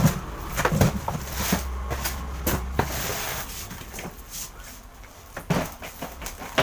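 Irregular rustling of plastic wrapping and cardboard, with scattered knocks and bumps, as a plastic-wrapped Usha Stellar 20-litre air cooler is pulled from its carton and set down.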